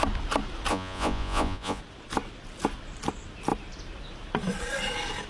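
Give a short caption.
Cleaver chopping green onions on a wooden cutting board.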